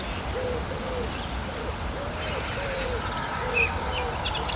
Soundscapes > Nature
A morning recording at Gerntleshaw Common, Staffordshire.
ambience, birds, field-recording, nature, wind